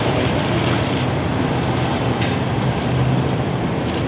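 Motorcade of large SUVs driving past at low speed: a steady engine hum and tyre noise on the road. A rapid run of faint high ticks sounds during the first second or so.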